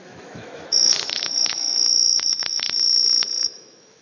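A steady high-pitched tone starts about a second in, holds for nearly three seconds, then fades out. About a dozen sharp irregular clicks sound over it.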